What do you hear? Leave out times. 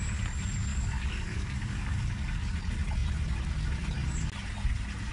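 A steady low mechanical hum, like a motor running in the background.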